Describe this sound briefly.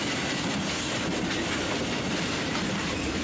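Loaded flatcars and tank cars of a long freight train rolling past, a steady rumble and clatter of steel wheels on the rails.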